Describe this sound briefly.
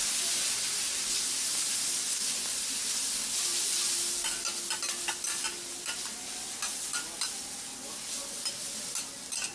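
Noodles and cabbage sizzling on a hot steel griddle as two metal spatulas toss and chop them.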